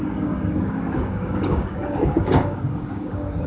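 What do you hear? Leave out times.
Diesel engine of a crawler excavator running steadily as it digs.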